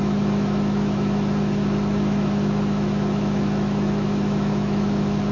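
GE countertop microwave oven running, a steady low hum and whir, now working again after its blown 20-amp fuse was replaced.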